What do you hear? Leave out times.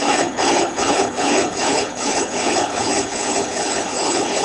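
Metal lathe running, its tool chamfering the edge of a spinning aluminium casting: a steady machine hum.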